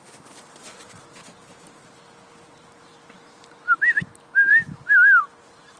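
A person whistling three short, wavering notes, followed about half a second later by a quick run of five sharp clicks.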